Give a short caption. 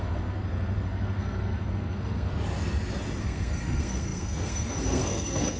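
Freight train rolling past: a steady low engine hum under the rumble of wagons on the rails, with high-pitched wheel squeal, slowly fading as the train moves away.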